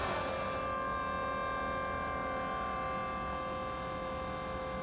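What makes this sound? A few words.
crane hydraulic pump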